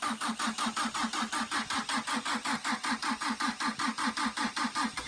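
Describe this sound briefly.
Small diesel engine of a road train's diesel-driven air-conditioning unit, which drives a Bock refrigerant compressor, being started repeatedly.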